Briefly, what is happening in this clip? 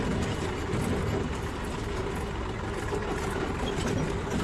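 Diesel engines of a JCB 3DX backhoe loader and a tractor running steadily as the machines move, with a constant engine hum.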